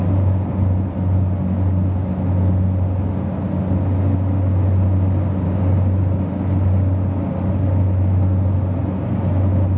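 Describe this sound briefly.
Fokker F27's Rolls-Royce Dart turboprop engines and propellers running, heard from inside the cabin at a window seat beside the nacelle as the aircraft rolls along the runway. The result is a loud, steady, low propeller drone with a fainter hum above it.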